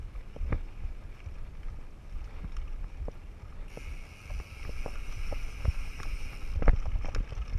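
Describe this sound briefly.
Mountain bike riding over a dirt singletrack trail: tyres rolling on the dirt with frequent rattles and knocks over bumps.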